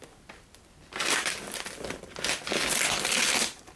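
Gift wrapping paper rustling and crinkling as it is pulled open around a large present, in a run of bursts starting about a second in.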